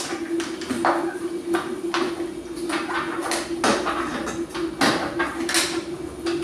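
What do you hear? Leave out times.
A damp microfibre cloth being stretched and tucked over a plastic flat-mop head by hand: irregular soft rustles of fabric and small plastic clicks and knocks, over a faint steady hum.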